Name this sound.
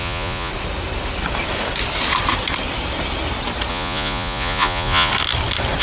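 camera handling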